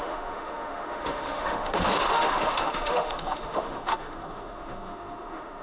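Car collision heard from a dashcam inside the car: a sudden loud crash with breaking and rattling about two seconds in, over steady road and engine noise. A few small knocks follow, then a steady high beep starts near the end.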